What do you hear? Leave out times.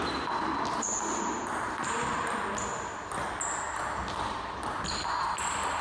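Table tennis rally.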